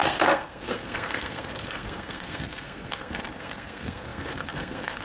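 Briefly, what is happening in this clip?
Hands working a flower arrangement: rustling and crinkling of a woven straw band and greenery.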